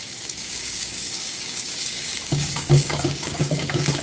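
Butter and fresh sage leaves sizzling in a hot nonstick frying pan. About two and a half seconds in, the pan starts being shaken back and forth on the gas burner grate, adding a quick, rhythmic metal rattle and scrape over the sizzle.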